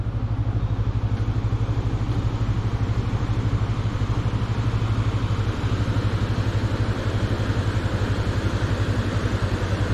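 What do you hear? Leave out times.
Motorcycle engine running at low speed with a steady, rapid pulse, over a broad rushing hiss.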